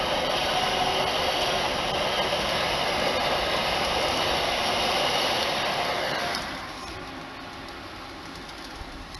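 Passenger train passing on the line below, a steady rolling rumble of wheels on track that fades away about six seconds in.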